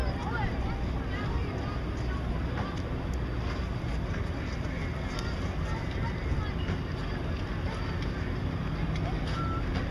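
Wind rumbling steadily on the microphone, with faint distant voices in the background; it cuts off suddenly near the end.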